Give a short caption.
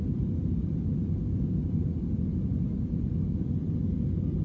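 Steady low rumble of an Airbus A321's engines and rushing air, heard inside the passenger cabin as the jet climbs out after takeoff.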